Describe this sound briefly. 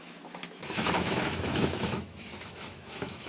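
Brown paper bag crinkling and rustling as okra pods are tipped out of it into a plastic bowl, with a few light knocks of pods landing.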